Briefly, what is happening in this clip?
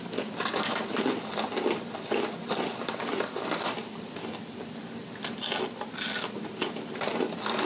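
Chewing and crunching of Flamin' Hot Cheetos, crisp corn snacks, heard as scattered sharp crunches close to the microphone.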